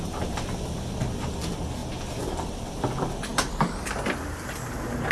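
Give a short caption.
Hands fitting a washing machine's rubber door seal onto the drum during reassembly: scattered light clicks, taps and rubbing.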